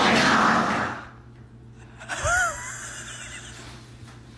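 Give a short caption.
A woman's loud, breathy gasp.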